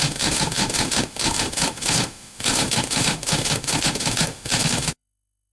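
Typewriter keys striking in a rapid run, with a brief pause about halfway through. The typing stops suddenly about a second before the end.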